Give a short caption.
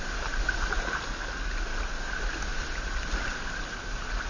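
Kayak paddle blades dipping and pulling through the sea, with irregular splashes and water washing against the hull of a tandem sit-on-top kayak.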